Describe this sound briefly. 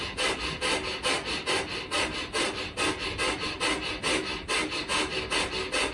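Kundalini breath of fire.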